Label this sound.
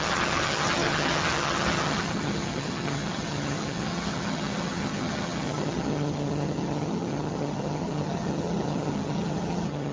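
fountain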